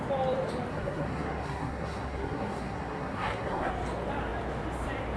BNSF Bridge, Valley Park, Missouri, USA - BNSF Bridge
Recording from Meramec Greenway beneath the BNSF railway bridge where it crosses the Meramec River. It is a Baltimore three span through truss bridge and was built in 1923. An estimated 30 trains cross it a day. A couple is heard overhead returning from a dangerous walk to its center pier.
Saint Louis County, Missouri, United States